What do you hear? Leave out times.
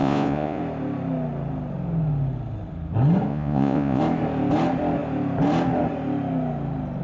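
Lexus LX570's 5.7-litre V8 revving through a modified exhaust system.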